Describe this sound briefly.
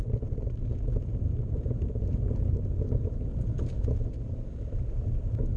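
Wind buffeting the microphone while riding a mountain bike: a loud, steady low rumble, with a few faint rattles here and there.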